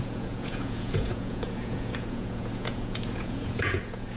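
A spatula clicking and scraping against a stainless steel mixing bowl while folding melted chocolate into beaten eggs: scattered light clicks, with one louder knock about a second from the end, over a low steady hum.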